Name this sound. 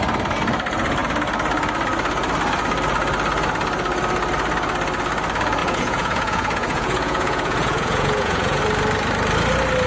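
tractor engine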